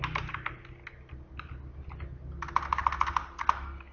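Computer keyboard typing: a few keystrokes in the first second, a pause, then a quick run of keystrokes between about two and a half and four seconds in.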